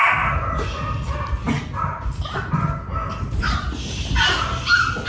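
Small dogs meeting for the first time: one loud bark at the start, then a string of short high-pitched whines and yips.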